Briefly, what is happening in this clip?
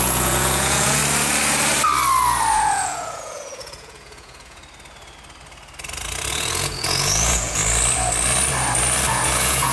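Turbocharged four-cylinder diesel engine of a Ford 6610 tractor running and revving as the tractor drives about, with a high whistle that falls in pitch early on and rises again after a brief quieter stretch.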